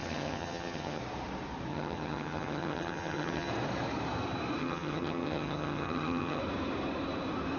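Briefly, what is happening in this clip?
Alstom Citadis 403 tram running past on street track.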